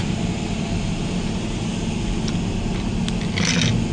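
A steady low background hum, with a brief noisy burst near the end.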